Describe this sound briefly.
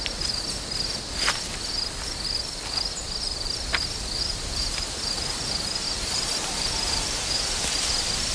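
Crickets chirping in evenly repeated pulses, a steady high-pitched night chorus over a low steady background.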